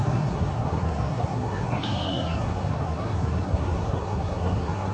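Steady low outdoor background rumble, with a brief high chirp about two seconds in.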